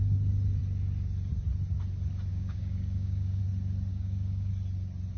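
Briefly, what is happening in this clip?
Can-Am Commander side-by-side's engine running at a steady speed with a low hum, slowly growing fainter.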